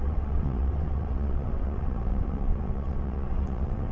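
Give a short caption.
Steady low rumble of engine and road noise inside a moving car.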